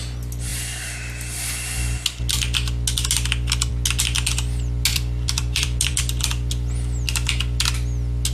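Typing on a computer keyboard: a quick, uneven run of keystrokes that starts about two and a half seconds in and carries on almost to the end, over a steady low electrical hum.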